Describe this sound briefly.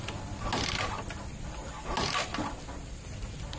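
Bajaj Discover 100's single-cylinder four-stroke engine being kick-started without catching.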